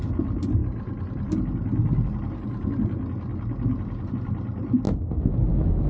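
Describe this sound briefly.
A small boat's outboard motor running steadily, with several sharp firework bangs across the water.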